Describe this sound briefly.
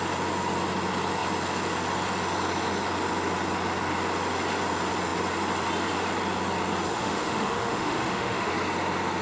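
Truck-mounted borewell drilling rig running flat out while drilling into rock: a loud, steady machine drone from its engine and air compressor, with a constant high whine over a low hum.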